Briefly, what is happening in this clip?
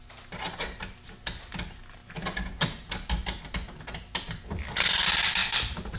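Ratcheting piston ring compressor being tightened around a piston to squeeze its rings, in about four bursts of rapid ratchet clicks, with small clinks of metal parts in between.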